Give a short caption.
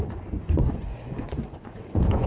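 Splitting maul blows on sawn tree rounds: several heavy wooden knocks at uneven intervals.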